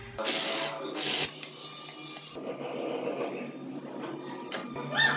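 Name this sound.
rotary tool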